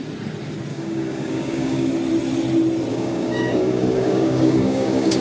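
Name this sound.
vehicle engine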